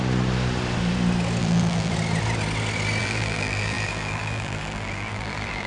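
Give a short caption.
Helion Dominus 1/10 short-course truck's brushed electric motor and gears whining, the pitch rising and falling as it speeds up and slows down.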